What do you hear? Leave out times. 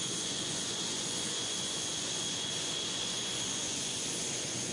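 Jet aircraft engine spooling up.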